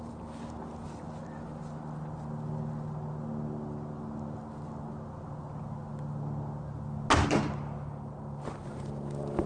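A single shot from a .22 Gamo Magnum Gen 2 break-barrel air rifle firing an H&N 21-grain slug, a sharp crack about seven seconds in, followed about a quarter second later by a fainter knock as the slug strikes a particle-board target at 40 yards.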